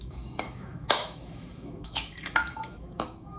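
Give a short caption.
A few separate taps and clinks against a bowl.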